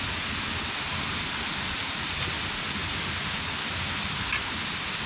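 Steady rush of flowing river water, with one sharp knock about three-quarters of the way through as half-burnt sticks are shifted over the campfire's ash bed.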